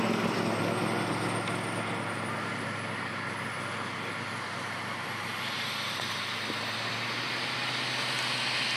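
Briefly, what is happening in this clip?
Eurocopter EC135's twin turboshaft engines running with the main rotor and fenestron tail rotor turning on the ground: a steady turbine whine and rotor noise.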